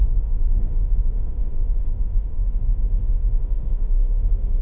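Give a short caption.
Ford EcoSport driving along an unpaved track: a steady low rumble of engine and tyres on the rough surface, with faint scattered ticks throughout.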